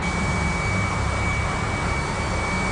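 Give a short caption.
Electric bus moving, heard from inside the passenger cabin.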